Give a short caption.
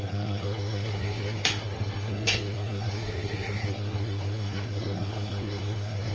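Steady low machine hum at an even level.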